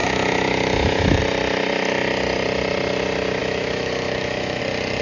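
A motor running steadily at an even pitch, with a brief low thump about a second in.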